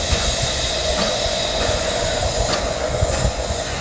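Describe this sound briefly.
Narrow-gauge steam locomotive moving off with its cylinder drain cocks open.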